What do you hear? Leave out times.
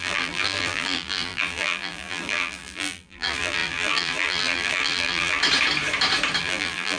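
Rapid, steady metallic clicking and clinking from a homemade magnet-driven bicycle pedal-assist linkage, its aluminium arms, springs and magnets knocking as they swing over the turning rear wheel.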